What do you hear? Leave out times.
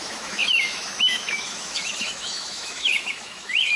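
Birds singing outdoors.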